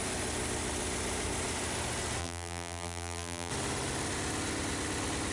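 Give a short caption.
A jet boat's Chevy 458 V8 running at low rpm, its engine speed stepping up and back down a few times.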